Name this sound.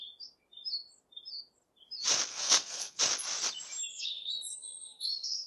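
birds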